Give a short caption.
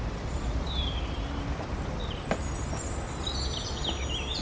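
Outdoor ambience.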